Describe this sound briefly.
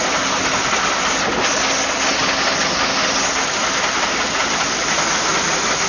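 1939 Case threshing machine running at work, belt-driven by a 1952 Case LA tractor: a loud, steady mechanical clatter and rushing hiss with a faint steady hum underneath.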